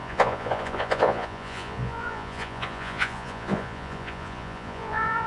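A quick cluster of light clicks about half a second in, like fingers tapping calculator keys. It is followed by faint, short cat meows, once near the middle and once near the end.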